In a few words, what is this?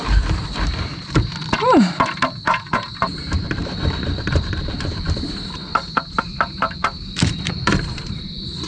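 cheese grater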